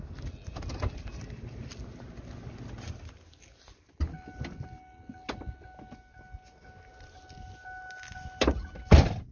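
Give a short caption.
A pickup truck moving slowly across a pasture with a low rumble.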